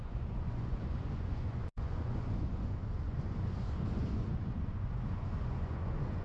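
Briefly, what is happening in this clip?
Steady low rumble of wind on the microphone mixed with road traffic.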